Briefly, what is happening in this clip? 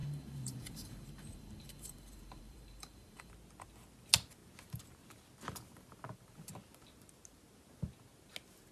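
Scattered small clicks and taps of hand tools on smartphone parts during disassembly of a Xiaomi Redmi Note 10S, irregularly spaced.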